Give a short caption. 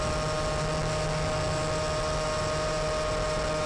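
Moped engine running at a steady pitch under way.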